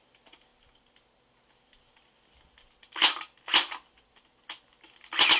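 Crosman Pulse R71 electric airsoft gun (AEG) being test-fired on a NiCd battery: two sharp clacks, then near the end a short rapid burst of about eight shots as the gearbox cycles on full auto, showing the battery works.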